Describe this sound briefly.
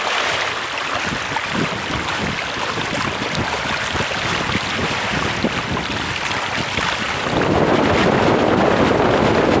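Wind buffeting a boat-mounted microphone over the rush of water along the hulls of a Weta trimaran under sail.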